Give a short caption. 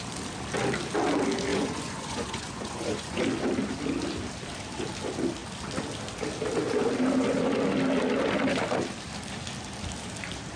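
Steady rain falling on a wet concrete driveway.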